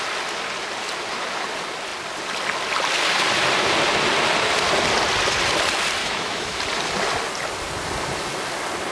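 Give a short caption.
Surf washing onto the island shore.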